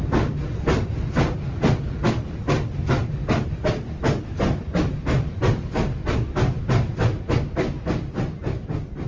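Durango and Silverton K-28 No. 473, a narrow-gauge steam locomotive, working hard under steam. Its exhaust chuffs quicken from about two to about three a second as it gathers speed, then fade toward the end.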